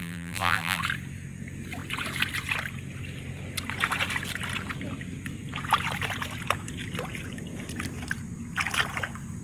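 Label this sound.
water splashing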